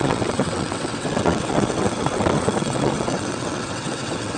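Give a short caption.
Fishing boat's open inboard diesel engine running steadily close by.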